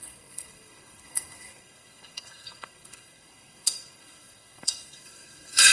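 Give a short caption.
Copper wire being wrapped around clay pots: a few light clicks.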